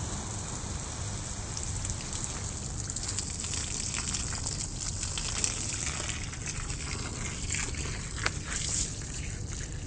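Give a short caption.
Water spraying onto garden soil around the base of a small tree.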